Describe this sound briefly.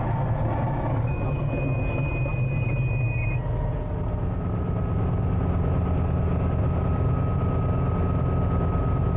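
Guimbal Cabri G2 helicopter heard from inside the cockpit, its Lycoming four-cylinder piston engine and rotors running steadily.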